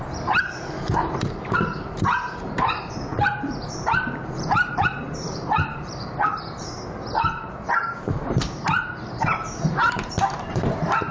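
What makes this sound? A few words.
dog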